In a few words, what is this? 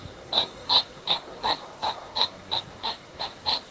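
hedgehog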